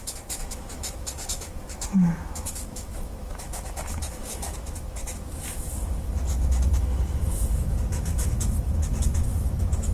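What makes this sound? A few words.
marker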